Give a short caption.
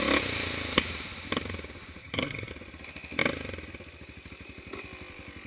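A Yamaha Raptor ATV's engine runs hard along a rough dirt trail, the revs rising and dipping with the throttle and with brief breaks.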